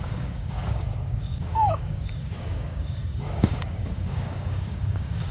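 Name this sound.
animal call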